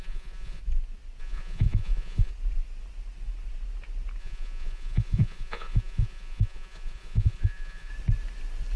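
Footsteps and camera handling in a cave: irregular dull thumps over a steady low rumble, with a few faint clicks. A faint steady high tone starts about seven seconds in.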